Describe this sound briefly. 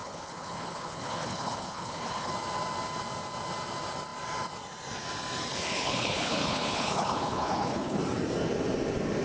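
Homemade 160 N model turbine jet engine running on diesel: a steady high whine that wavers slightly in pitch.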